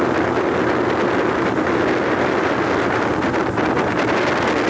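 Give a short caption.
Paramotor engine and propeller running steadily at cruise, with heavy wind buffeting on the microphone.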